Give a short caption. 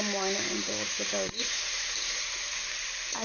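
Vegetables sizzling as they stir-fry in oil in a metal wok, with a spatula stirring and scraping them around the pan. A wavering pitched sound comes and goes several times over the sizzle.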